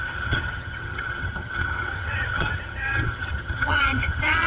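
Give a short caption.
Sculling boat underway: oar blades working the water and low knocks from the riggers at each stroke, with some wind on the microphone.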